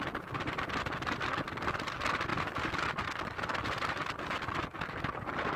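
Squall wind in a heavy blizzard: a steady rushing hiss of wind-driven snow, flecked with many fine ticks.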